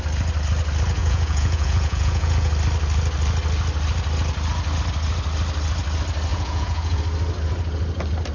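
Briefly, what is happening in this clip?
An engine idling steadily: a low, even hum.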